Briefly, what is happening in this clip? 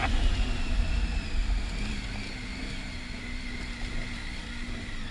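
Triumph adventure motorcycle's engine running under way, rising in pitch as it revs up a couple of times and easing off.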